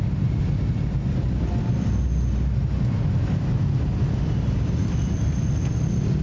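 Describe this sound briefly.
Many motorcycles and scooters running together: a steady low rumble of small engines.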